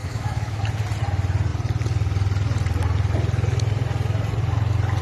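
Motorcycle engine running with a steady low rumble, its loudness pulsing rapidly and evenly.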